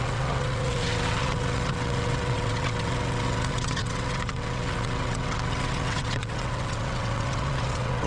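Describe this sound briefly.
A Honda engine on a log splitter runs steadily under the splitting. A few times, wood cracks and splinters as rounds are forced through the multi-way wedge.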